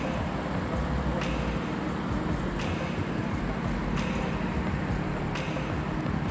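BMW M4's twin-turbo straight-six idling with a steady low rumble, and a faint click about every second and a half.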